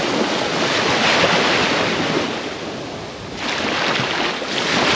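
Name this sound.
sea waves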